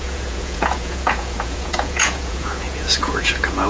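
A few sharp clicks and light knocks as the PYE Columbia 360's metal power-supply chassis is handled and fitted against the record player's wooden cabinet. The loudest click comes just over two seconds in.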